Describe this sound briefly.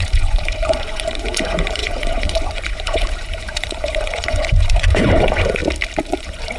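Water moving around a camera held underwater while snorkelling.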